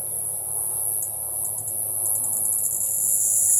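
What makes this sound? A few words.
insects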